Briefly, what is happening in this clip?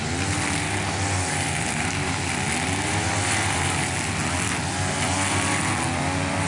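Two-stroke engines of 42cc backpack brush cutters running at cutting speed, their nylon trimmer line cutting grass. The engine pitch wavers up and down continually as throttle and load change, with more than one machine running at once.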